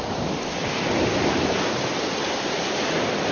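Ocean waves washing, a steady rushing that swells and eases once, about a second in.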